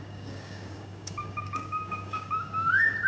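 Cockatiel whistling. A quick run of short notes starts about a second in, then rises to a higher note that is held briefly and slides back down.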